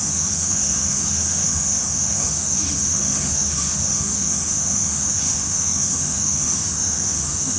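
Safari vehicle engine idling with a steady low hum, under a constant high-pitched drone.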